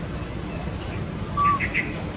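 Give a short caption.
Birds chirping in short, high calls.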